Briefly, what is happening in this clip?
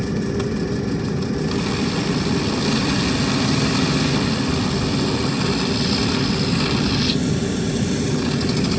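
Small brass MK1 Puffin twin-cylinder model steam engine running steadily and fast, fully run in and running smoothly.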